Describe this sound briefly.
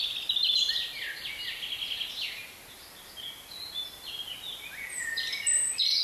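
Songbirds singing.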